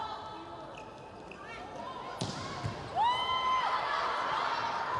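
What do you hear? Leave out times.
Indoor volleyball arena sound during a timeout: hall noise and voices.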